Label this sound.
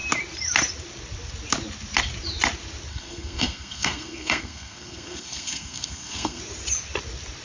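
clicks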